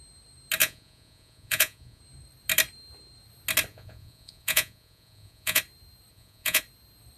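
Relays in a Simplex 4905-9938 SmartSync module clicking about once a second, each a quick double click. The steady clicking shows the module is powered and working.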